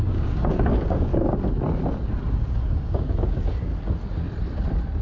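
Wind buffeting the microphone of a camera riding on a moving bicycle: a steady low rumble, louder and busier in the first couple of seconds.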